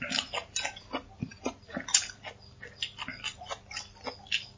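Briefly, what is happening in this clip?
Close-miked eating of noodle soup: wet chewing and lip smacks with many short mouth clicks.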